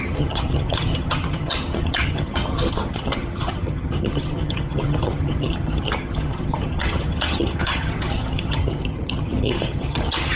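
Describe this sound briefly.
A person chewing and biting a mouthful of rice and beef eaten by hand, with many irregular short wet clicks and smacks of the mouth.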